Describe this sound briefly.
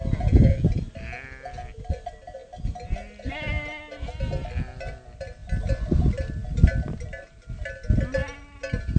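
A flock of sheep bleating repeatedly, several animals calling in turn, some deep and some higher-pitched, against bursts of low rumble.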